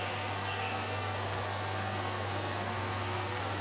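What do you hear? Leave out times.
Tosa Kuroshio Railway 9640 series diesel railcar standing at the platform with its diesel engine idling: a steady low drone with a constant hum and no change in pitch.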